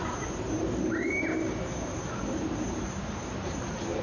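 A bird calls once, briefly, about a second in. Under it runs a steady high-pitched drone of insects.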